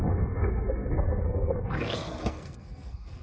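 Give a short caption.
Slow-motion audio of a skatepark during a BMX ride, slowed so far that it comes out as a deep, muffled rumble.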